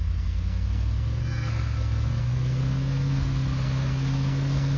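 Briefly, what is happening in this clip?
Off-road 4x4's engine revving and held at high revs as it struggles through deep mud with its wheels spinning.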